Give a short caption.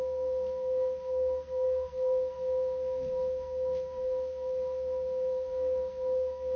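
A singing bowl ringing out after being struck.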